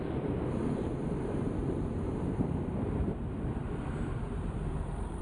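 ALn 668 diesel railcar approaching and drawing alongside on the platform track, its engine and running gear making a steady rumbling noise. A deeper low rumble comes in near the end as the railcar reaches the microphone.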